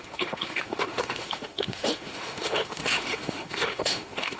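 Close-miked eating: a person biting and chewing, with irregular sharp wet clicks and smacks. The loudest clicks come about three and four seconds in.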